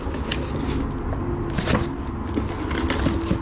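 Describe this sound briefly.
Small objects being handled and set down while a trunk's contents are sorted.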